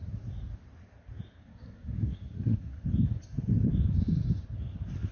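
A bird calling in a regular series of short high notes, about two a second, over an irregular low rumble on the phone's microphone that grows louder in the second half.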